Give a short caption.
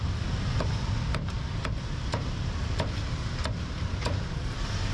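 Cleaver chopping roast pork on a board in irregular sharp knocks, over a steady rumble of street traffic.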